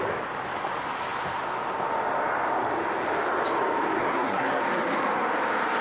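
Jet engines of a Learjet climbing out overhead after takeoff: a steady rushing roar with a thin whine, growing louder after about a second.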